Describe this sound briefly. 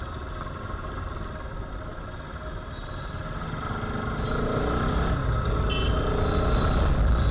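Motorcycle engine running as the bike is ridden, heard from a camera mounted on the bike.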